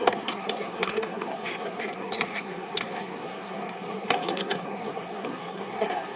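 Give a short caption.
A thin film of oil heating in a non-stick frying pan on a gas burner.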